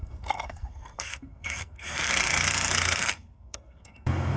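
A loud, harsh scraping noise lasting about a second, then after a brief pause a vehicle engine running steadily with a low hum.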